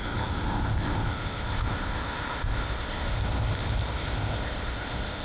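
Wind rumbling on the microphone, with a couple of dull thumps and a sharp click near the end.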